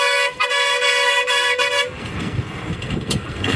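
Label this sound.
vehicle horn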